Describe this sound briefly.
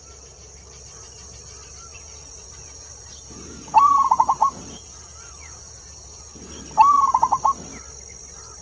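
Zebra dove (perkutut) singing.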